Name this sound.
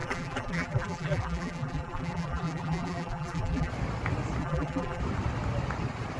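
applause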